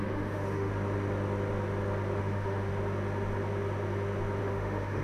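Hinari 800-watt microwave oven running on high: a steady low hum.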